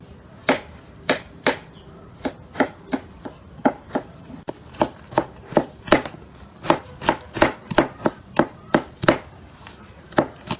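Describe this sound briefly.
Kitchen knife chopping walnut kernels on a wooden cutting board.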